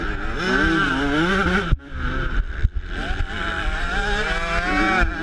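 2008 Yamaha YZ125's single-cylinder two-stroke engine revving hard, its pitch repeatedly climbing and dropping as the rider works the throttle, with two sharp momentary cuts in the sound about one and a half and two and a half seconds in.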